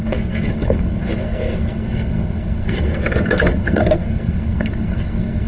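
A plastic Blu-ray case and its clear slipcover being handled: a few clicks and rustles, the loudest two close together a little past the middle, over a steady low hum.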